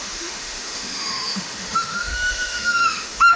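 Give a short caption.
Steady rush of flowing water.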